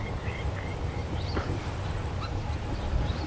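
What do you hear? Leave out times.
Lakeside wetland ambience: scattered short bird chirps and calls over a steady low rumble.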